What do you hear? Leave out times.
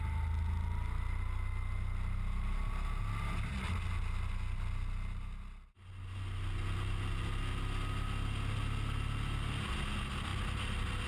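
Motorcycle engine running steadily under way on a winding road, its note drifting up a little in places.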